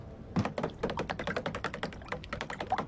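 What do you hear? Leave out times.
Eggs cracked one after another on the rim of a plastic tub, a scatter of sharp clicks.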